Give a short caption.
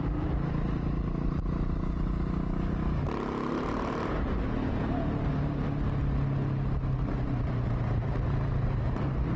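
KTM 690 SMC R's single-cylinder engine running through a LeoVince SBK aftermarket exhaust while riding, its note rising and falling with the throttle, with several brief surges in revs.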